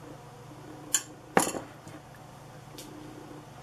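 A utensil clinking against the rim of a glass mixing bowl as thick semolina porridge is knocked off it: two sharp clinks about half a second apart, the second louder, and a fainter tap near the end, over a low steady hum.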